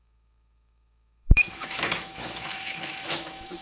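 Silence for about a second and a half, then the sound cuts in with a loud click. Scattered clicks and knocks follow over a faint steady whine: equipment handling noise while a sewer inspection camera is pushed down a drain line.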